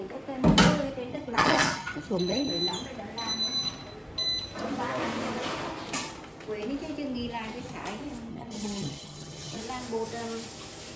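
Voices talking in a room, with a loud knock about half a second in, a few sharp clicks just after, and short high steady tones near the middle.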